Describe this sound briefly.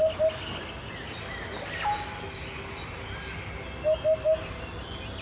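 Steady chorus of insects with scattered bird calls in the background.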